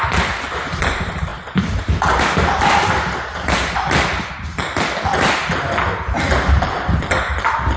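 Table tennis balls clicking sharply off bats and table tops in quick, irregular succession during rallies.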